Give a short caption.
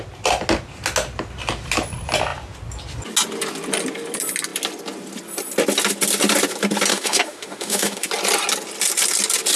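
Toys and small household items knocking and rattling as they are handled and packed away: irregular clicks and clatters coming in quick clusters.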